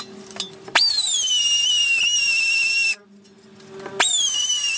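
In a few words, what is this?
belt sander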